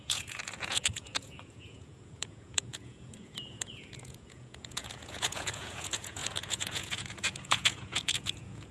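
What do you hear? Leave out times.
Footsteps and rustling of leaves and branches as someone pushes through dense undergrowth, coming in irregular clusters of crackles, with a few short bird chirps in the background.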